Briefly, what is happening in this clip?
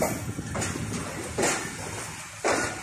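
Passenger train rolling through a station yard, heard from the coach window: wheels rumbling and clattering over rail joints and points, with many irregular knocks.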